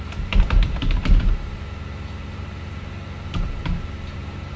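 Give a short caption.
Typing on a computer keyboard.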